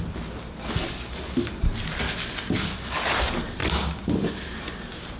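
Paper cards and cloth pouches being handled on a tabletop: soft rustling with a few light taps and knocks, and a longer rustle just past the middle.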